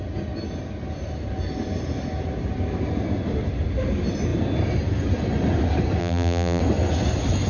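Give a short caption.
Freight train of coal hopper cars rolling past at close range: a steady, loud rumble of wheels on rail that slowly grows louder, with faint high-pitched wheel squeal coming and going.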